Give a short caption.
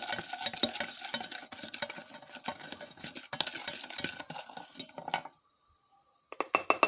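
Eggs and sugar being beaten by hand in a bowl: fast, steady clicking and scraping of the whisk against the bowl.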